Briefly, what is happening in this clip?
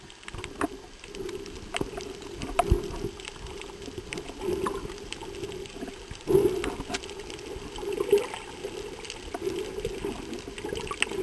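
Underwater sound picked up through a camera's waterproof housing.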